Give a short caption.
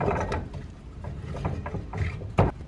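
Kitchen knife slicing a crisp Asian pear thin on a cutting board.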